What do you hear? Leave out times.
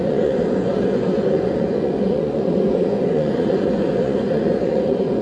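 Forge running steadily with an even, rushing noise while steel knife blades are heated in it for annealing.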